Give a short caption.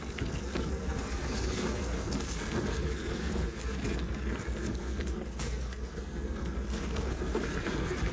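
Wind rumble on a ride-mounted camera microphone mixed with the rattle and clatter of a full-suspension mountain bike (2018 Rocky Mountain Altitude) rolling fast downhill over a rough dirt trail.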